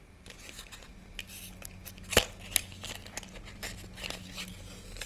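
A small paperboard eyeliner box being handled and opened by hand: papery scraping and rustling with scattered sharp clicks and taps, the two loudest a little over two seconds in.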